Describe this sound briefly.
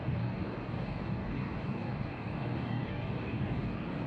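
Line 8 electric subway train at the platform.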